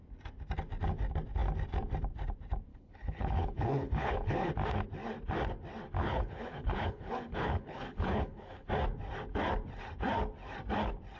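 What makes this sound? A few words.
hand saw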